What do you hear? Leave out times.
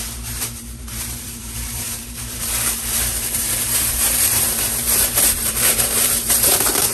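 A gloved hand tossing oiled, spiced potato slices in a ceramic bowl: the disposable plastic glove crinkles while the wet slices squish and slide against each other, in spells broken by short pauses.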